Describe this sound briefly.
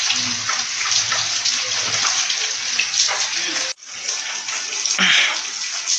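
A steady low hiss with faint crackles.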